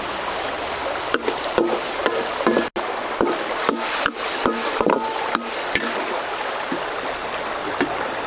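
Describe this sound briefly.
Steady rush of stream water, with a wooden spatula clicking and scraping against an aluminium wok as shrimp are stirred.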